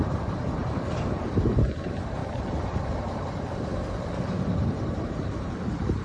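Kobelco crawler crane's diesel engine running steadily, with wind buffeting the microphone.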